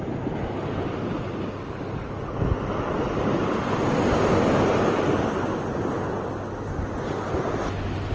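Small surf washing onto a sandy beach, mixed with wind rumbling on the microphone; the wash swells to its loudest about four to five seconds in.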